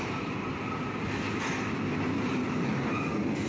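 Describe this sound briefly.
Double-stack intermodal freight train rolling past on a curve.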